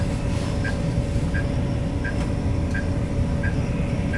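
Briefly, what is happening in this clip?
Hino S'elega highway coach idling at a standstill with a steady low engine rumble, heard from inside the cabin.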